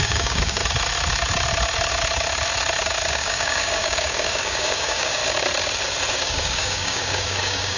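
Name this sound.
chainsaw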